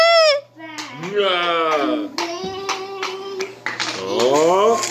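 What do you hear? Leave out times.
A young child's high-pitched wordless vocalizing.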